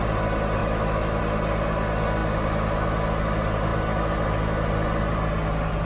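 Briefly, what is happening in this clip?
John Deere 6430 tractor's diesel engine running steadily under load while pulling a plough through soil.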